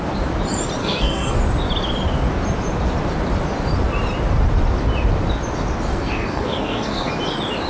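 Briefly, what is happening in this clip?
Small songbirds twittering and calling, with short rapid trills scattered throughout, over a steady background hiss.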